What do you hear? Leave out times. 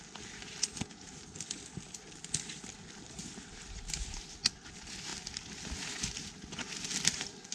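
Dry twigs and leaf litter rustling and crackling as woodland debris is handled and trodden on, with scattered sharp snaps of small sticks.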